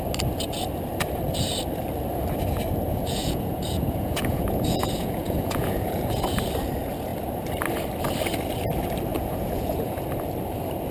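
Steady wind and water noise on an action camera's microphone, a dense low rush, with light clicks and knocks scattered through it.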